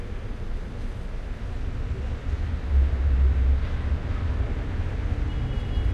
Marseille (distant)
City, Distant, Marseille